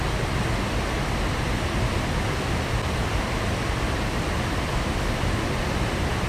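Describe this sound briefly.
Waterfall rushing.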